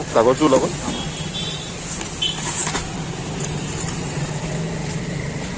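Steady low motor hum over a background of road-traffic noise, after a brief spoken word at the start.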